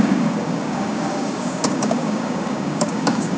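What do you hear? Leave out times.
Computer keyboard keystrokes as text is typed.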